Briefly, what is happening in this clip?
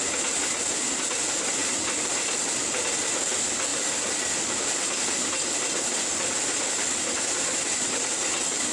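Empty cement freight train running through a station without stopping. Its approach grows louder.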